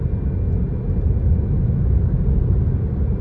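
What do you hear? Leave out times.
Steady low road and tyre rumble heard inside the cabin of a moving Tesla electric car, with no engine note.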